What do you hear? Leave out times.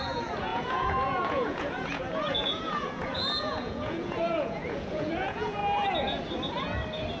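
Many voices shouting and calling out at once over the water.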